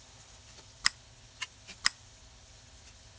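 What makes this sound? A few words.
clock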